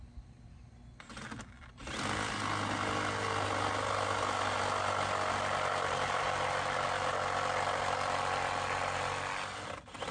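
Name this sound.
reciprocating saw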